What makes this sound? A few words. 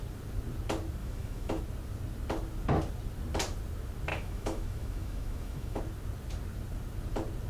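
shower tub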